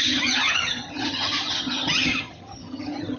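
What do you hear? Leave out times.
Many small birds chirping and chattering in trees, loud bouts of busy high calls with quieter spells between.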